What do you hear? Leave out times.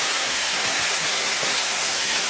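Steady rushing of a waterfall and creek.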